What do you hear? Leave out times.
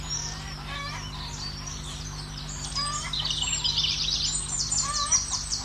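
A dense chorus of songbirds, with many high, rapid trills and chirps overlapping.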